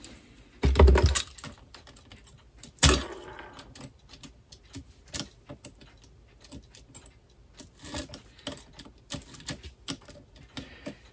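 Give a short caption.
Irregular light clicks, taps and metallic clinks of a screwdriver and small metal parts of a toy steam locomotive being handled as its drive-wheel connecting rods are unscrewed and taken off.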